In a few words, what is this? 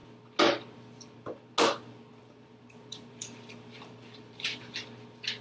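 clicks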